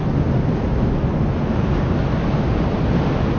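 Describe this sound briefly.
Ocean surf washing steadily onto the shore, mixed with wind rumbling on the microphone.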